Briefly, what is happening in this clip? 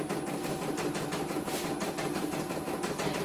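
CNY computerized embroidery machine stitching a design: a fast, steady run of needle strokes while the embroidery arm steps the hoop around.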